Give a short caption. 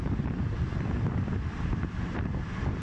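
Wind buffeting the phone's microphone over the steady rumble of a car driving along a road in traffic.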